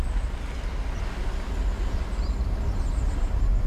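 A vehicle on the move: a steady, loud low rumble of engine and road noise that grows slightly louder.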